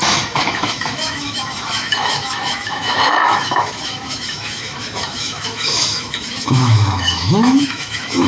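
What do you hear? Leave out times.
Wire hand whisk stirring thick cookie batter in a glass bowl, clinking now and then against the sides.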